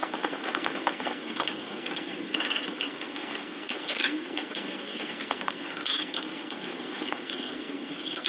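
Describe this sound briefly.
Scattered metallic clinks and knocks of clutch parts and tools being handled and fitted onto a tractor flywheel.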